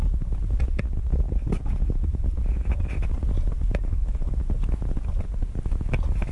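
A bicycle rolling over a rough concrete lane, with wind buffeting the camera's microphone as a steady low rumble. Irregular clicks and knocks come from the bike rattling over the bumps.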